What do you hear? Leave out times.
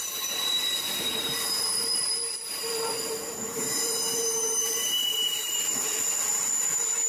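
Amtrak passenger cars rolling past at speed, the wheels squealing with several high-pitched ringing tones over the rumble of the train.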